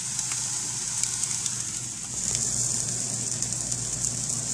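Beer bratwursts sizzling on a hot grill: a steady hiss with scattered small crackles and pops.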